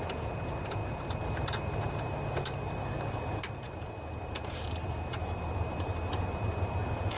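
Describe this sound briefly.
Small wrench clicking and scraping against a battery terminal bolt as the negative cable is loosened from a riding mower's battery.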